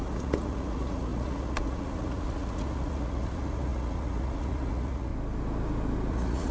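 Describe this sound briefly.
Steady low hum of the Citroën DS5's 180 hp BlueHDi four-cylinder diesel, heard inside the cabin.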